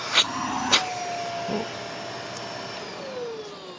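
Shark UV850 upright vacuum's motor running hard against a suction gauge on its hose, with two sharp pops in the first second as the inlet is closed off for the sealed-suction reading, after which its whine rises a little in pitch. About three seconds in the motor is switched off and winds down in a falling whine.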